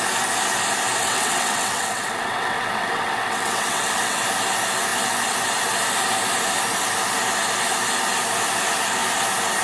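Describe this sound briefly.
Airbrush spraying dark green paint onto a scale-model camouflage net.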